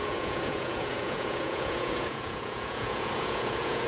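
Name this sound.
tractor engine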